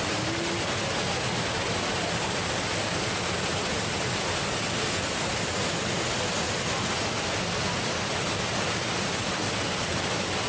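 Small mountain waterfall pouring steadily into a rock plunge pool, a dense even rush of falling water heard close up.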